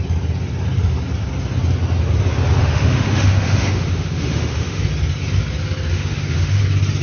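An engine running steadily nearby, a continuous low hum, with some added higher-pitched noise around three to four seconds in.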